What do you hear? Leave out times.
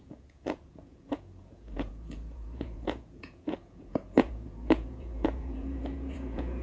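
Biting and chewing chunks of white chalk dipped in red clay paste.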